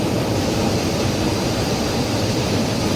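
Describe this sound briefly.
Waterfall and river water rushing steadily.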